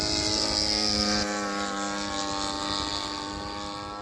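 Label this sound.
model airplane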